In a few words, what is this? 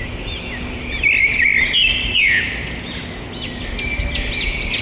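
birds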